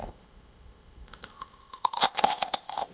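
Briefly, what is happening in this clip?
Close-miked eating of Dickmann's chocolate-coated marshmallows: the thin chocolate shell crackles and crunches as it is bitten and chewed, with softer chewing between the bites. There are three bursts of louder crunching.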